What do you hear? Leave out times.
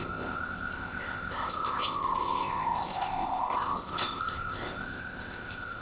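A siren wailing.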